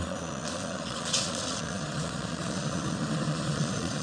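A steady low mechanical hum, with two brief hissing rustles about a second in.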